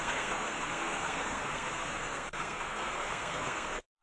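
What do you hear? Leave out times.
Heavy rain and hail pouring down, a dense steady hiss.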